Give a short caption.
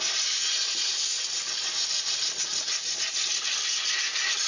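Compressed-air blow gun hissing as it blows dust and dirt out of an open car air filter housing.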